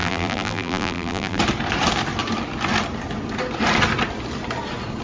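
Plastic zip-top bag crinkling and rustling in several short bursts, loudest about three and a half seconds in, as a hand pulls floured meat pieces out of it.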